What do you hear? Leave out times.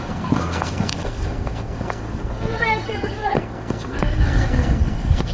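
Goats bleating a few times.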